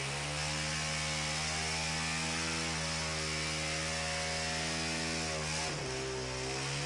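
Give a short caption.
Dirt bike engine held at high revs for a burnout, very loud. The revs drop briefly and climb back several times.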